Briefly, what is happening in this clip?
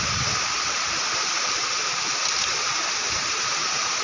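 Steady outdoor background hiss, like running water.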